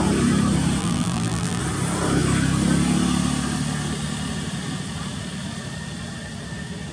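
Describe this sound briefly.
Motor vehicles passing on a road.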